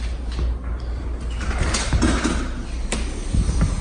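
A house door being opened and passed through, with a sharp latch-like click about three seconds in, over low rumbling handling noise on the microphone.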